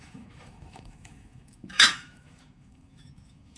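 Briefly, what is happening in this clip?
Handling noises of objects being picked up and set down.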